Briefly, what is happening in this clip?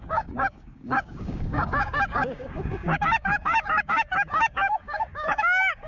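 A flock of wild geese calling overhead.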